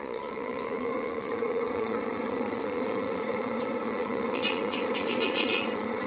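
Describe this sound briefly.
Aquarium filter running: a steady buzzing hum mixed with churning water.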